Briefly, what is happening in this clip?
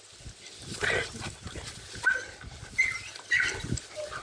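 Two dogs play-fighting, growling and giving short yips.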